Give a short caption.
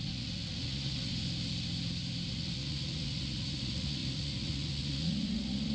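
Tow boat's engine pulling a barefoot water skier, running steadily.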